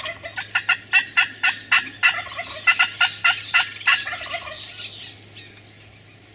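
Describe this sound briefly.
Wild turkey gobblers gobbling.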